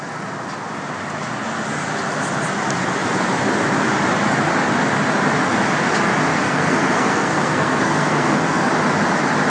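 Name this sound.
traffic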